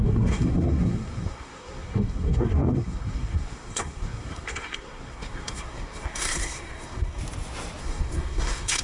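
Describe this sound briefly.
Bricklaying work: scattered knocks and clicks of bricks being set and a steel trowel tapping and scraping, over an uneven low rumble.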